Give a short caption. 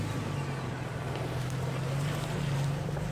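Toyota Tacoma TRD Pro's 3.5-litre V6 being started in first gear with clutch start cancel engaged, so the starter motor turns the wheels in 4-low.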